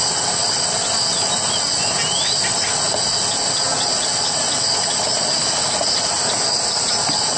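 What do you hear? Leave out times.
Wild singing insects, crickets or katydids, in a steady, evenly pulsing high-pitched chorus.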